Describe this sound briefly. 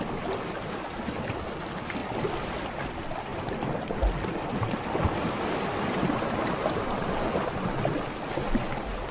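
Ocean waves.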